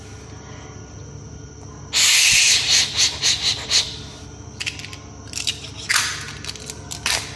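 Candy-coated chocolate gems rattling in a small plastic heart-shaped container: a loud burst of rattling about one and a half seconds in, then several short shakes, about three a second. Sharp plastic clicks and taps follow in the second half as the container and lids are handled.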